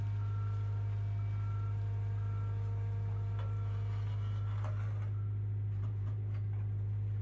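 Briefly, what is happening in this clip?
Engine of a compact machine fitted with The Beak concrete-removal attachment, running steadily at a constant pitch while it pries up a concrete walkway.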